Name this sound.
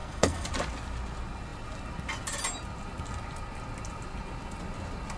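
noodle basket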